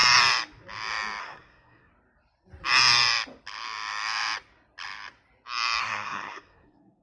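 Rose-ringed parakeet giving a series of loud, harsh screeching calls, about seven in all. Each call lasts under a second and there are short silent gaps between them.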